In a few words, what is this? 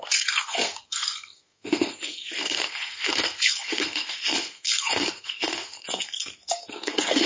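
ice chewing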